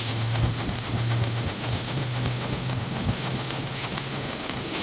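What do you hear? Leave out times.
Skewered mutton liver kebabs sizzling over a charcoal grill: a steady frying hiss with a few sharp crackles scattered through it.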